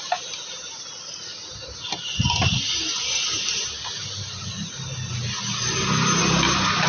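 Kick-starter shaft and gear of a Yamaha Fascino, on its removed CVT cover, worked by hand with ratchet clicks and metal scraping, a cluster of sharp clicks near the end. Its grease has dried out completely.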